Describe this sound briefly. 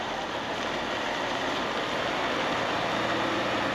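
Volvo FH540 truck's diesel engine running under light load while manoeuvring with a refrigerated trailer.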